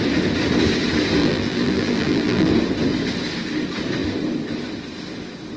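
Storm wind rumbling against a metal scaffold wrapped in netting, with clattering as the scaffold is bent and torn off the building. The rumble eases off over the last two seconds.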